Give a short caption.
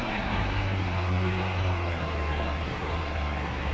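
Steady low hum of a stationary car at idle, heard from inside the cabin, under a broad even wash of traffic noise.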